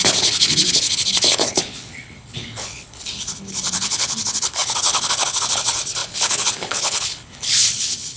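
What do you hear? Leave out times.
A pencil shading on paper: runs of quick back-and-forth scratchy strokes, broken by short pauses several times.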